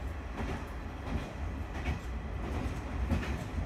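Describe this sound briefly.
Diesel railcar running along the line, heard from inside the car: a steady low rumble of the running train with the wheels clicking sharply over rail joints at uneven intervals.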